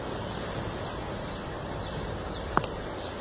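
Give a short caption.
Small birds chirping over a breezy outdoor background.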